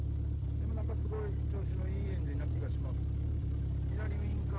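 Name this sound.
motorcycle engine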